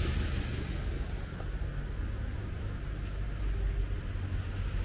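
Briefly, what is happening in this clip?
Street traffic.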